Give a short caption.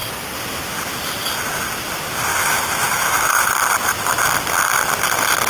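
Choppy water lapping and splashing against a small boat.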